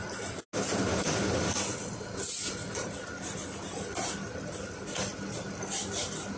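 Slotted spatula clicking and scraping against a flat griddle as the flatbreads are turned, with sharp taps scattered throughout and a short hiss about two seconds in.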